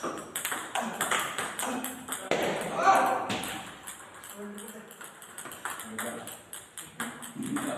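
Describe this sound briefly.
Table tennis practice: the ball is struck back and forth with rubber paddles and bounces on the table, a quick run of sharp clicks throughout.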